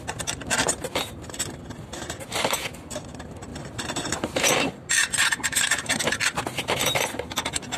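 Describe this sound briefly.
Galvanized steel mounting bracket parts, nuts and bolts clinking and scraping as they are handled in a cardboard box, in irregular bursts, mixed with crinkling of a plastic packaging bag.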